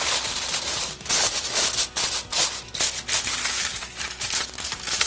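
Aluminium foil crinkling and crackling in irregular sharp bursts as it is pressed down and crimped over the edges of a pan to tent it.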